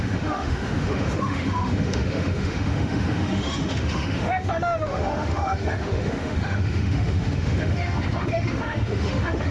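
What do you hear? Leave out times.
Passenger train carriage heard through an open window: a loud, steady rumble of the train running, with passengers' voices over it at times.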